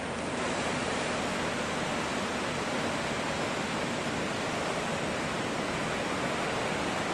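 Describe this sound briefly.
Ocean surf.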